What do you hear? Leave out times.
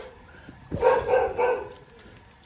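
Dog barking: one bark.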